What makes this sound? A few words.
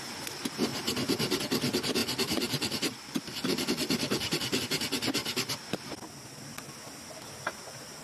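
digging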